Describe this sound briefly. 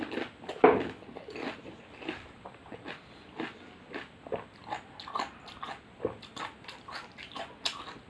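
Chewing a pani puri: the crisp hollow puri shell, filled with tamarind water, crunches loudly at the first bite.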